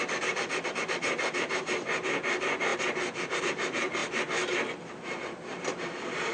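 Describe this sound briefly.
80-grit sandpaper rubbed in rapid back-and-forth strokes over a soft balsa chin block, taking down a high spot.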